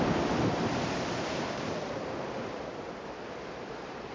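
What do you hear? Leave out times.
Stormy sea: heavy surf breaking and churning, with wind on the microphone.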